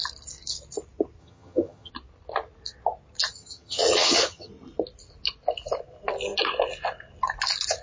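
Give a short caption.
Spaghetti being eaten close to the microphone: noodles chewed and slurped in about eight short, louder bursts, between light clicks of a fork and spoon against the plate.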